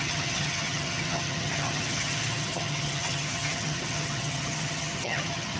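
Wooden spatula stirring quail eggs and petai in a wok over a gas burner: a steady hiss with a few light scrapes and taps. One sharper, louder sound comes about four and a half seconds in.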